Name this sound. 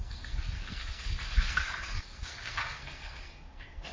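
spray can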